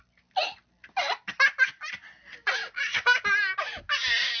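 A young child laughing hard in repeated giggling bursts that run together into an almost continuous fit of laughter after about a second.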